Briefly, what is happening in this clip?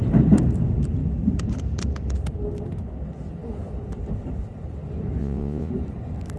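Keikyu limited express train running at speed through a tunnel, heard from inside the carriage: a steady low rumble of wheels on rail. It swells.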